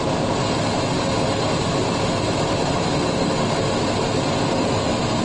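A steady, even rushing noise with no distinct events, constant in level throughout.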